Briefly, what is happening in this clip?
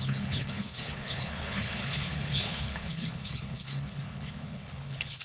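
White-eye (pleci) nestlings begging as they are hand-fed, a rapid stream of high, thin, downward-slurred chirps.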